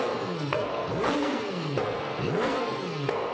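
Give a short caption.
BMW S1000RR's 999 cc inline-four with an Akrapovic exhaust revved while standing still.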